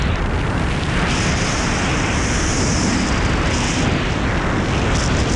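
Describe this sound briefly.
Freefall wind buffeting the action camera's microphone.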